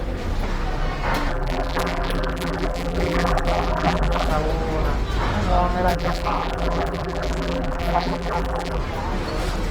“Outdoor market in the square at the time of covid19” Soundwalk
Chapter LIV of Ascolto il tuo cuore, città. I listen to your heart, city.
Thursday April 23rd 2020. Shopping in the open air square market at Piazza Madama Cristina, district of San Salvario, Turin, fifty four days after emergency disposition due to the epidemic of COVID19.
Start at 11:27 a.m., end at h. 11:59 a.m. duration of recording 22’10”
The entire path is associated with a synchronized GPS track recorded in the (kml, gpx, kmz) files downloadable here:
Piemonte, Italia, 23 April 2020, ~11:00